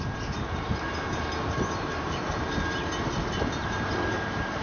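Amtrak passenger train running out of sight: a steady low rumble with a faint, steady high whine above it.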